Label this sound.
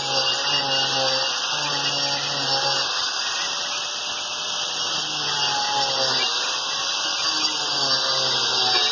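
angle grinder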